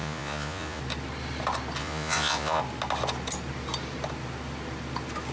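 Scattered light clicks and taps of a soldering iron and hand tools against component leads on a circuit board during desoldering, bunched together about one and a half to three and a half seconds in, over a steady low hum.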